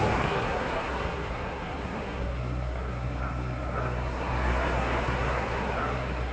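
Waves breaking on the beach below, heard from the clifftop deck as a steady wash of surf that swells at the start and again near the middle. A few short bird calls sound through it, and a steady low hum comes in about two seconds in.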